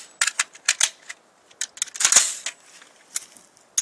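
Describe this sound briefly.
AR-15 rifle firing.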